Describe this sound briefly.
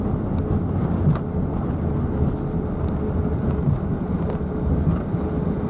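Steady low rumble inside the cabin of an Airbus A380 during its landing roll, ground spoilers raised.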